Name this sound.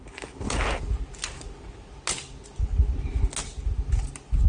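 ferro rod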